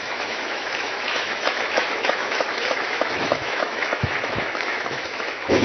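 Applause from a chamber of seated legislators: many hands clapping steadily together, with a louder knock or two near the end.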